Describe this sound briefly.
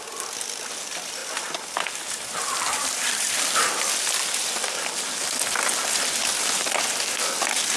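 Mountain bikes riding past on a muddy, leaf-strewn forest trail: tyres hissing and crackling through mud and wet leaves, growing louder as the riders come close.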